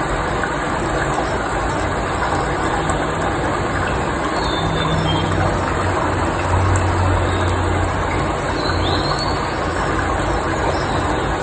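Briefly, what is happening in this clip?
Steady high-pitched insect trilling with a handful of short bird chirps scattered through it, over a low hum that comes and goes.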